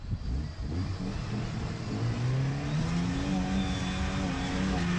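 Off-road truck's engine revving up: its pitch climbs over a couple of seconds, then holds steady at high revs.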